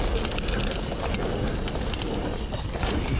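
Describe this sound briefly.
Mountain bike descending a dirt singletrack: wind rushing over the camera microphone and tyres rolling on dirt, with many short clicks and rattles from the bike over bumps.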